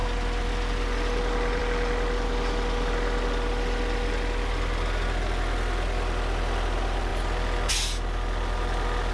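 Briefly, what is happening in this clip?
Scania R truck's diesel engine running steadily, heard from inside the cab.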